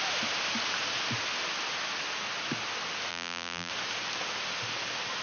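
Heavy hurricane rain pouring steadily onto a paved street, a dense even hiss. Scattered louder drips land close by, one standing out just under three seconds in.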